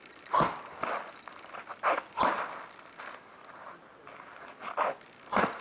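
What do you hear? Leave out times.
Heavy foot stamps on packed dirt from a Baji Quan form, four sharp thuds spread through, with shorter swishing bursts of the martial artist's strikes and movements between them.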